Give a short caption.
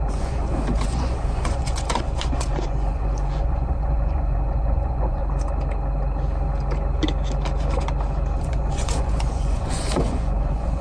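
Steady low hum of a car idling, heard from inside the cabin. A few small clicks and knocks from food being handled and eaten cut through it.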